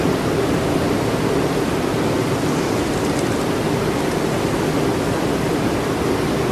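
Steady, even rushing noise with no distinct events, like the air and ventilation hush of a large hall.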